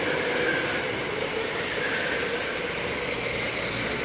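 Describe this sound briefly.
Electric go-karts racing on an indoor track: a steady whine of their motors over tyre noise in a large hall, rising and falling a little as karts pass.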